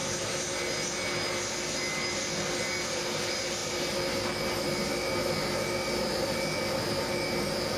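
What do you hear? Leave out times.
Steady fan-like whirring of a running machine.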